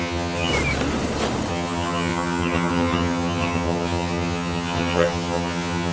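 Outdoor ambience: a steady low rumble, with a few short high chirps in the first half and a single knock about five seconds in.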